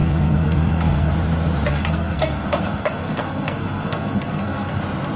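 A spatula scraping batter out of a stainless steel bowl into a frying pan, with a run of light clicks and taps against the metal from about one and a half seconds in. A low steady hum underneath fades away in the first half.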